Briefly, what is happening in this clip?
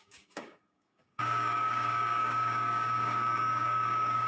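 Electric stand mixer with a glass bowl running steadily, a loud motor hum with a high whine, as it beats butter, sugars, egg, milk and oil into cookie dough.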